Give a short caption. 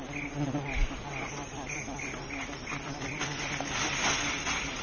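Steady high-pitched insect drone.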